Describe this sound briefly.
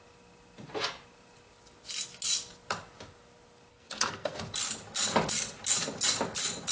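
Ratchet socket wrench clicking as the spark plug is tightened into a McCulloch Mac 3516 chainsaw engine.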